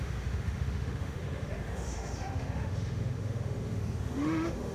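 Motor-vehicle engine rumble from street traffic, steady and low throughout, with a brief hum from the taster about four and a half seconds in.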